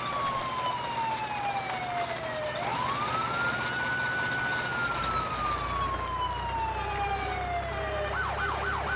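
A siren wailing: the tone rises quickly, holds, then falls slowly, twice over, then switches to a fast yelp near the end. A low steady hum comes in about halfway.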